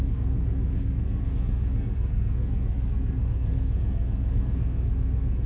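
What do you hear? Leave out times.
Race car engine idling steadily with a deep, even rumble, heard from inside the cockpit.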